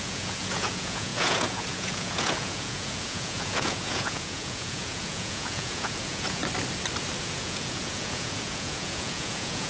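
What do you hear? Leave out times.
Steady, loud hiss of outdoor noise, with a handful of brief sharp sounds scattered through it.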